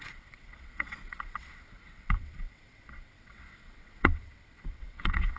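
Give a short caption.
Gloved hands digging and scraping deep snow away from a stuck snowmobile: irregular crunching and scooping, broken by sharp knocks and thumps of hands and body against the sled.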